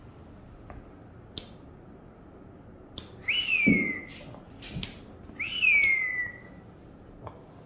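A person whistling twice to a dog, each whistle jumping up and then sliding down in pitch. A few short sharp clicks fall in between.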